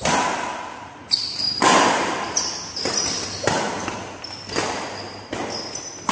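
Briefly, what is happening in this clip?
Badminton rackets hitting a shuttlecock in a singles rally.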